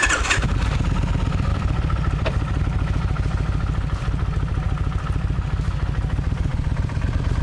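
Kawasaki Vulcan cruiser motorcycle engine running at low speed with a steady, rhythmic beat, coming in loud about half a second in as the bike rolls slowly across a parking lot.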